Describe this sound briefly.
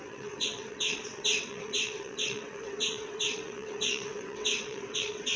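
A bird chirping over and over.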